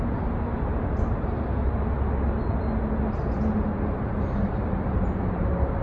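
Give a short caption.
Steady outdoor background noise.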